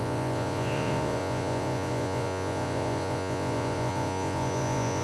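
Common-rail diesel pump test bench running with an Isuzu injection pump mounted: a steady machine hum with several steady tones. A faint high whine joins near the end.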